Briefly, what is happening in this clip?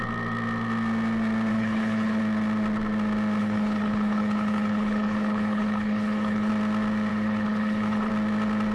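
Suzuki Intruder 125's single-cylinder four-stroke engine running steadily under way.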